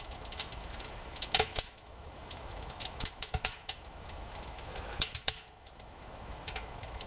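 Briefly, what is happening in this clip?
Pine wood burning in a wood stove, crackling with sharp, irregular pops and cracks over a steady hiss of the fire.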